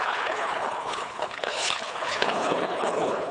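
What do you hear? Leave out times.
Ice hockey skate blades scraping and carving on the ice close by, with several sharp cracks of a stick striking pucks.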